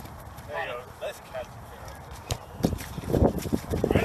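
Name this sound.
ball kick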